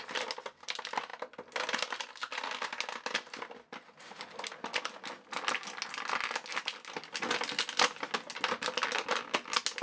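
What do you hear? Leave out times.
Clear plastic packaging crinkling and crackling as action figures are handled and worked out of their plastic bags and blister tray, a dense irregular run of small crackles and clicks.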